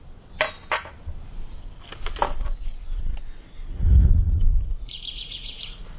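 Plastic pool skimmer lids clicking and knocking as the old lid is lifted off and the WaterGuru Sense lid is handled over the skimmer opening, with a low bump of handling about three and a half seconds in. A bird sings a quick trill of high chirps from about three and a half seconds in to near the end.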